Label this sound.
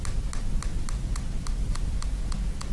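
ticking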